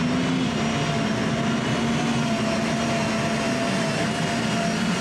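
Competition pulling tractor's engine running hard under load as it drags the weight sled down the track, loud and steady with a high whine held throughout.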